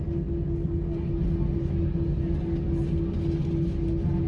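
Airbus A320 passenger cabin noise while taxiing: a steady low rumble with a constant hum-like tone running over it.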